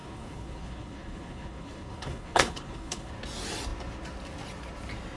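Paper trimmer cutting a piece of patterned paper: a short sliding swish ending in a sharp click about halfway through, then another brief swish about a second later, over a faint low hum.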